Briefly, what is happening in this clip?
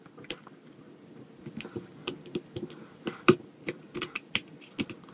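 Irregular small clicks, ticks and scrapes of a plastic opening pick working around the edge of an HTC One M9's metal body, prying the glued housing apart.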